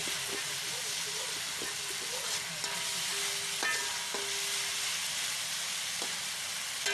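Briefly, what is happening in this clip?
Pork and ginger sizzling in a steel wok while a metal spatula stirs and scrapes, its strikes on the wok ringing briefly about a dozen times.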